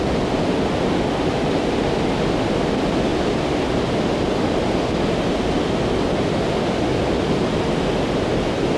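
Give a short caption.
Steady, even rush of water pouring over a river weir.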